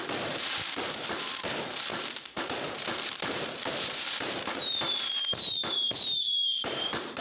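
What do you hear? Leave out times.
Fireworks going off in rapid succession: dense crackling and popping of bursts.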